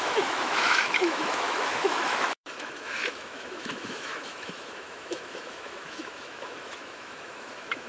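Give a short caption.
Shallow stream rushing over rocks, with a few short splashes of hands working in the water.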